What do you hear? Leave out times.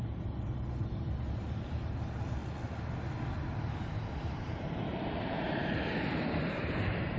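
Wind buffeting the microphone of a camera mounted on a moving electric bike, gusting in a deep rumble, over steady road and traffic noise.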